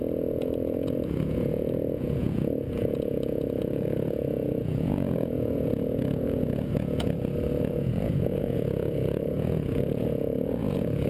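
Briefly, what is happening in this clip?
KTM 350 EXC-F's single-cylinder four-stroke engine running under way, its note rising and falling with the throttle, with clattering and rattles from the bike over rough ground.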